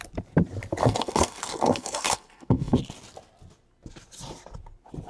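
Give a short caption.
Hands handling cardboard trading-card boxes and cards on a desk mat: irregular knocks, taps and scrapes as the boxes are picked up and set down.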